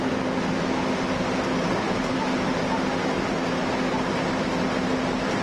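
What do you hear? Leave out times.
Electric train running steadily along the track, heard from inside the driver's cab: a constant rumble of wheels on rail with a steady low hum under it.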